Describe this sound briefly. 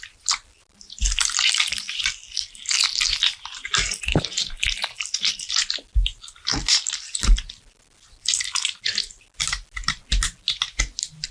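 Slime being squished and stretched by hand, making quiet, irregular crackles and clicks with a few soft low thuds.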